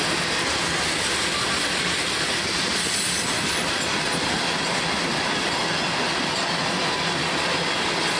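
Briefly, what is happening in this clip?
Freight cars of a long mixed freight train rolling past at steady speed: hoppers, tank cars and boxcars, wheels clacking over the rail joints, with brief high wheel squeals several times.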